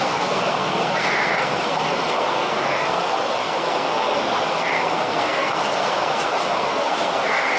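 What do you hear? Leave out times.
Shallow river rushing steadily over rocks and stones.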